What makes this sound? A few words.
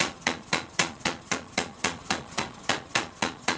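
power hammer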